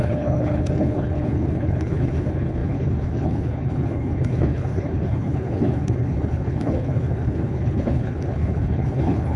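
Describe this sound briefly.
Cabin sound of a KiHa 48 diesel railcar under way: a steady drone of the diesel engine and wheels rolling on the rails, with faint ticks.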